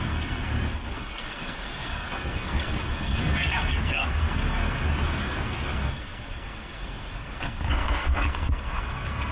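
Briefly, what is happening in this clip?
Low, steady rumble of a sportfishing boat at sea, its engine mixed with wind buffeting the microphone.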